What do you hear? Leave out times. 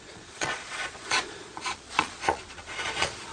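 Hand carving tool pushed by hand into alder wood, slicing out chips in a series of short, faint scraping cuts, about a dozen, irregularly spaced.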